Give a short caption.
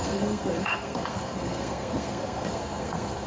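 Spatula stirring and scraping fried pork pieces and sautéed tomatoes in a stainless steel pan over a steady light sizzle. Scattered sharp clacks of the spatula against the pan and the serving bowl.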